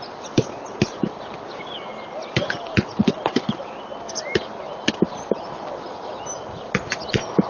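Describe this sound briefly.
Football being passed back and forth.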